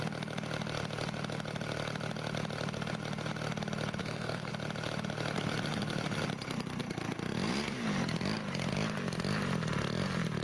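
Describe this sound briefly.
DLA 112cc twin-cylinder two-stroke gas engine of a large model aeroplane running.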